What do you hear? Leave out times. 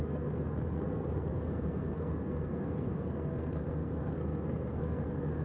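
Cabin noise inside an Airbus A319-100 jet airliner: a steady low engine drone with a rushing airflow hiss, loud and unchanging.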